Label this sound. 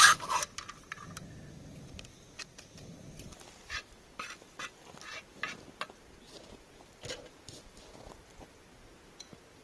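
spoon and pot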